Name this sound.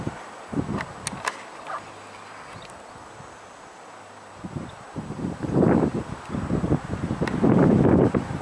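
wind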